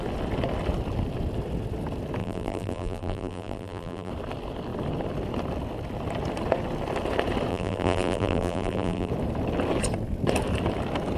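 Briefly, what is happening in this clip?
Mountain bike rolling fast down a dirt and gravel track: wind rushing over the microphone, tyres on loose ground and the bike rattling, with scattered sharp knocks from bumps.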